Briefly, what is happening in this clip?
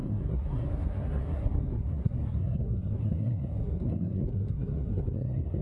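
Wind buffeting the microphone of a bicycle-mounted camera while riding, a steady low rumble, with car traffic going by on the road.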